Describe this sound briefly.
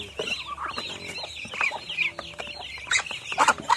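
A flock of Muscovy ducks feeding from a metal basin: many short clicks and knocks of bills pecking at the feed and the basin, over a dense chorus of high chirping.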